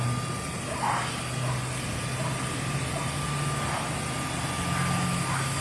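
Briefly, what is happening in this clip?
2008 Chevrolet Suburban's V8 engine idling steadily with a low hum.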